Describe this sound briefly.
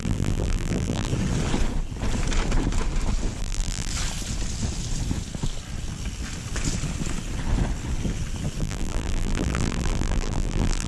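Wind buffeting the microphone of a GoPro on a mountain bike ridden fast downhill, over a continuous rumble of knobby tyres rolling on a dirt and gravel trail. The full-suspension bike rattles and knocks irregularly as it goes over rocks and bumps.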